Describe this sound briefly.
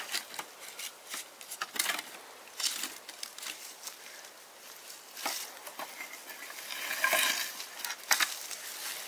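Food preparation in a kitchen: irregular clicks and knocks of utensils and vegetables being handled, with rustling and crinkling.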